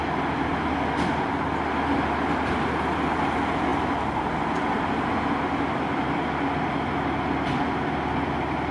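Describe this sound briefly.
Fire apparatus diesel engines idling in the station bays, a steady rumble.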